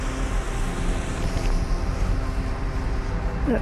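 Steady outdoor rumble of wind buffeting the microphone over constant street and traffic noise, with no distinct single event.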